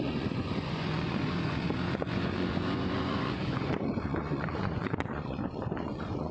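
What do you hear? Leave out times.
KTM Duke 250's single-cylinder engine running steadily under way, with wind and road noise.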